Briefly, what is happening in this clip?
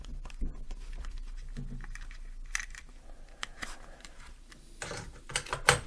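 Handling noise from a plastic plug-in transformer power supply and its lead being turned over in the hands: scattered light clicks and rustles.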